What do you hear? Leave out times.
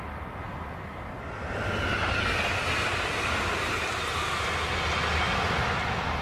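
High-speed electric passenger trains running past on a high-speed line, one pass after another.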